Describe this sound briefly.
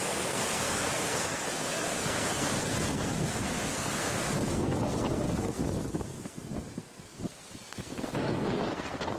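Hurricane-force wind gusting through trees, with wind-driven rain and heavy wind buffeting on the microphone. The noise rises and falls in gusts, with several brief lulls.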